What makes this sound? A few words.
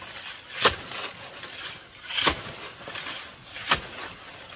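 knocks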